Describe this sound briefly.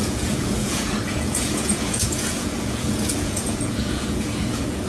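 Faux-leather moto jacket being put on and adjusted: faint scattered rustles and light clicks of its zippers and metal hardware, over a steady low hum.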